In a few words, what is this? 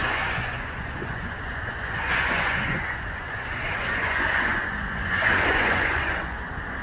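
waves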